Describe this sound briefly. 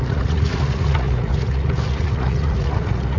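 Beneteau First 36.7 sailboat's inboard diesel auxiliary engine running steadily as the boat motors out of its slip.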